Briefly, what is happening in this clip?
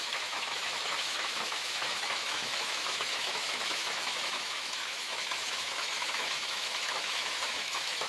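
Heavy rain mixed with small and medium hailstones pelting terracotta tile roofs: a steady, dense hiss full of fine ticks.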